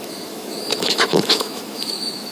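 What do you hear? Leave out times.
A high insect trill that comes and goes over a soft rustle of a terry towel rubbing a wet cat.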